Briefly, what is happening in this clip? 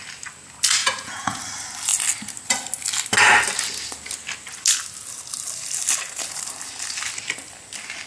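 Scattered eating sounds: a fork clinking against a plate of salad and lettuce being chewed close to the microphone, in short, irregular clicks and crunches.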